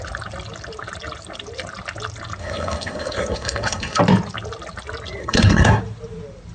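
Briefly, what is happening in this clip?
A pot of green beans in tomato and olive oil simmering, with soft, steady bubbling.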